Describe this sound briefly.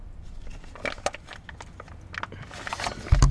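Close crackling and scraping of a nitrile-gloved hand working against the aluminium rear differential housing, in irregular clicks and rubs.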